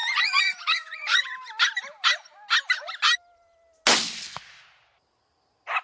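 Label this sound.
gunshot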